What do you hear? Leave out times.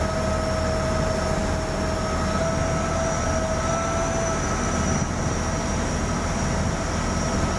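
Chao Phraya Express Boat's diesel engine running steadily under way: a loud, unbroken drone with a steady high whine over it. Water rushes along the hull.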